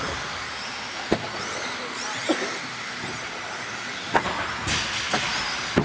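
Several 1/10-scale electric 2WD RC buggies racing: a steady hiss of tyres and motors with high motor whines rising and falling in pitch as they speed up and slow down. Sharp short knocks from the cars stand out about five times.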